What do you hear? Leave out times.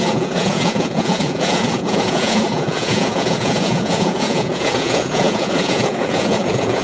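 Passenger train running at speed, heard from outside the front of the vehicle: a steady rumble of wheels on the rails and engine, with irregular knocks from the track and wind on the microphone.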